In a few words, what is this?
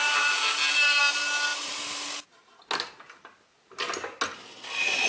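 router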